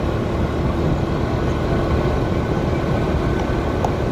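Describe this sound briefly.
Road and engine noise of a vehicle driving along a highway: a steady rumble carrying a few steady whining tones.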